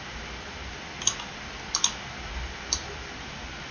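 Three faint computer mouse clicks, about a second apart, against near silence.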